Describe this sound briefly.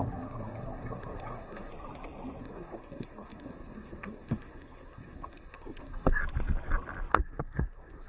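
Muffled underwater noise heard through a camera's waterproof housing.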